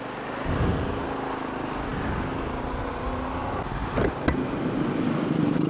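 Honda scooter's engine running as it pulls away and gathers speed, with road and wind noise on the microphone slowly growing louder. Two sharp knocks just before four and a half seconds in.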